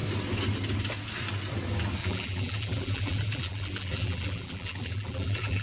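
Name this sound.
assembly machine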